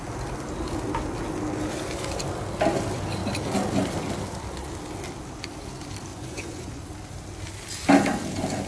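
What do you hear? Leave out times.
Meat sizzling on a barbecue grill grate, with metal tongs clacking against the grate as pieces are picked up and moved.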